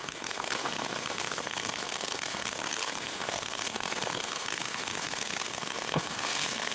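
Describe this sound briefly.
Topgun Mr. Cameraman ground fountain firework spraying sparks with a steady hiss and crackle.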